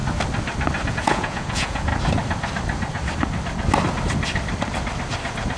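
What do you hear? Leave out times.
Tennis balls struck with rackets in a rally.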